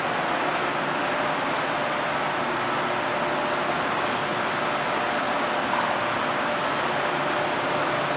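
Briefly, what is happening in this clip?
Makor Q-One automatic spray machine running and spraying: a loud, steady rush of air with a few faint steady whining tones riding on it.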